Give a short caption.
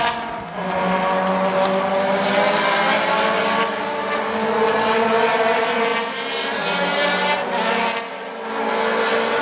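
Race cars with 750 cc motorcycle engines running hard at high revs.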